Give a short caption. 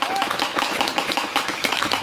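Several airsoft guns firing in an exchange, a dense, irregular stream of sharp overlapping clicks and snaps.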